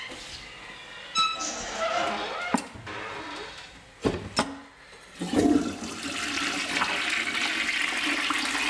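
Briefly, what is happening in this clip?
Toilet flushing: a few sharp knocks.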